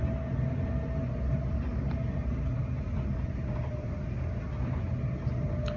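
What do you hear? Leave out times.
A few footsteps on stairs.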